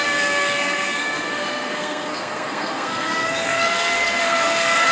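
Model airplane engine running in flight overhead: a steady whine with several pitches that rises slightly in pitch and grows louder near the end as the plane comes closer.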